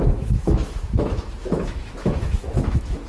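Footsteps on a hard corridor floor, a person walking at a steady pace of about two steps a second.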